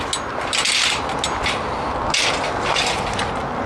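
Steel-mesh garden trailer rattling as it rolls over gravel on new plastic wheels, with the gravel crunching under it. A few louder rattles stand out, about a second in and again midway.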